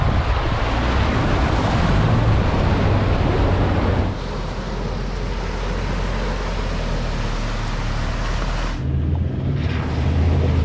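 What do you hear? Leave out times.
Four-wheel drive on the move: a low engine drone under a loud, steady rushing noise of wind and tyres or water.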